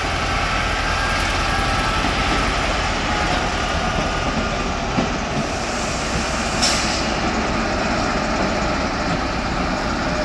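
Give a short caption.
ÖBB class 2068 diesel-hydraulic shunting locomotive hauling a rake of Nightjet coaches, the engine and rolling train growing steadily louder as it draws nearer.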